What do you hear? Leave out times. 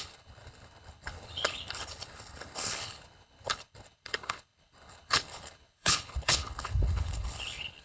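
Metallic handling clicks of an AR-15 being loaded: cartridges pressed into a rifle magazine.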